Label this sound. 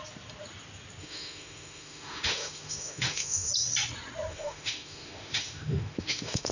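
bird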